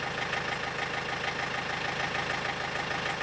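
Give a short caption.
An engine idling steadily with an even drone.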